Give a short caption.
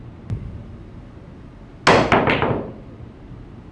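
Pool jump shot.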